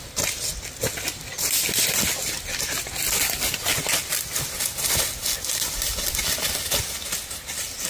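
Crisp crackling and rustling of dry leaf litter and twigs underfoot, an uneven run of small crunches that is loudest about one and a half seconds in.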